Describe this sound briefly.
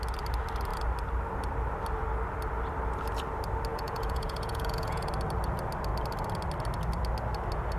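Irregular short clicks, in clusters, over a steady low rumble of outdoor background.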